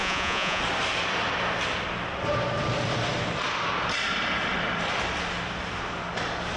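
Ice hockey play: skate blades scraping and carving on the ice, with several sharp knocks and thuds from sticks and puck scattered through, over a steady low hum.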